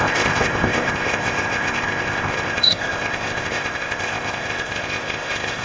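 Common brushtail possum gnawing and scraping at the flesh inside a husked coconut, over a steady background hiss with a faint steady whine. A short high beep sounds once about two and a half seconds in, the loudest sound.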